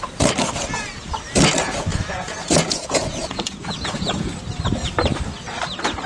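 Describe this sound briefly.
A knife chopping through a fish onto a wooden chopping board.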